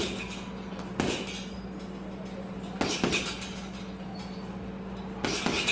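Boxing gloves hitting a heavy punching bag: four bursts a second or two apart, some a single punch and some a quick one-two pair, as he turns his waist into the punches.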